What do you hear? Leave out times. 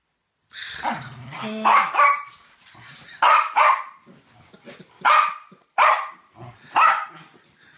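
West Highland Terrier barking during play, in quick runs of sharp barks broken by short pauses.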